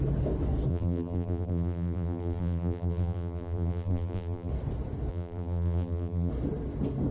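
Srbija Voz passenger train running at speed, heard from inside the carriage: a steady low rumble from the wheels and running gear on the track.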